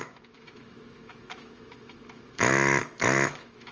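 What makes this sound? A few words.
desoldering gun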